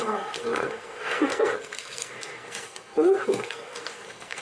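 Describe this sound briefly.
Soft clicks and rustles of washi tape being unrolled and handled, with short hissy bits as it peels.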